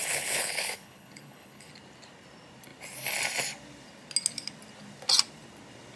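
Two breathy rushes of noise, then a few light clicks and a sharp clink of a utensil against a ceramic bowl of ramyeon about four and a half seconds in.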